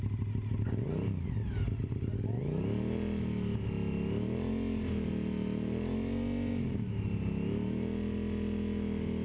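Motorcycle engine running at idle, then revved up and down several times and held at a higher steady speed in the last few seconds. The revving is what drives the stator's AC output up from about 28 to over 80 volts.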